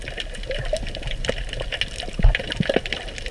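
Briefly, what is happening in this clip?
Underwater ambience picked up by a submerged camera.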